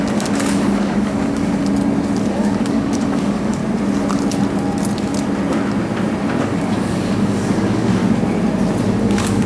ekholmen, supermarket - ekholmen, supermarket (2)
Linköping, Sweden